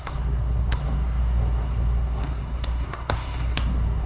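Computer keyboard being typed on: scattered single keystroke clicks, with a quick run of keystrokes about three seconds in, over a steady low hum.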